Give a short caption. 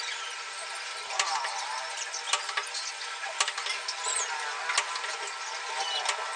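Hand screen printing: squeegee and hinged screen frame squeaking and scraping, with irregular clicks and taps as cards are laid down and lifted.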